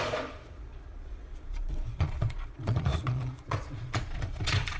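Plastic housing of a cordless handheld vacuum cleaner being handled and pried apart: a rustle early, then irregular plastic clicks and knocks, with the loudest burst near the end as the shell halves come open.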